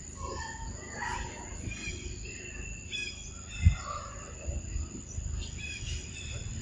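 Outdoor forest ambience: a steady high insect drone with scattered faint chirping calls over a low rumble. A single low thump about three and a half seconds in.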